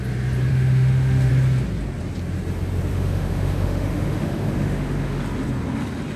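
An engine passing by, a low steady hum that swells to its loudest about a second in and then slowly fades.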